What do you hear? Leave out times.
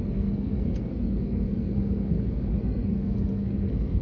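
Airliner cabin noise while taxiing: a steady jet engine drone with a low rumble, heard from inside the cabin.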